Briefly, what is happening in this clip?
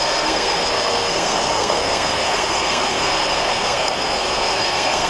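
Gauge 1 model narrow-gauge steam train running on a layout: a steady hissing noise.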